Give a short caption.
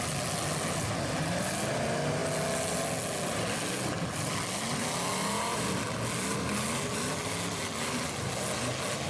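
Several demolition derby cars' engines revving hard together, their pitch repeatedly climbing and falling as the cars accelerate and back off around the arena.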